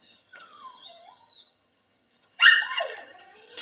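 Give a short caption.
An animal's high, whining cries falling in pitch.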